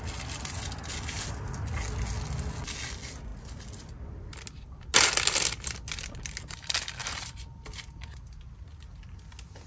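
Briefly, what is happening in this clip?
Packaging being torn and crinkled by hand, with scattered handling clicks, over a steady low rumble.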